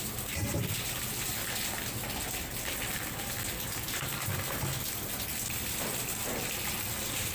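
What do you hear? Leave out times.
Tap water running into a stainless steel bowl in a sink as food is washed, with occasional knocks from handling.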